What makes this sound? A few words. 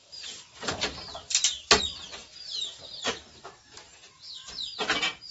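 cordless drill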